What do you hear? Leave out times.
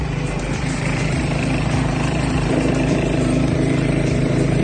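A vehicle's engine running steadily while driving along at an even speed, with road and wind noise.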